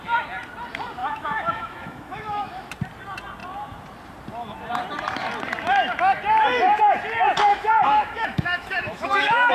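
Several footballers shouting and calling to each other across an open pitch during play, getting busier and louder about halfway through, with a few sharp knocks among the voices.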